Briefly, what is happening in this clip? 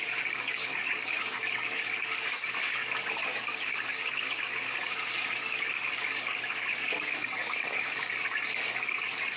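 Water in a home aquarium running and splashing steadily, a constant trickling hiss. A few sharp clicks cut through it.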